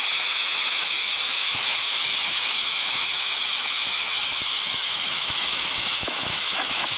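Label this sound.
rattlesnake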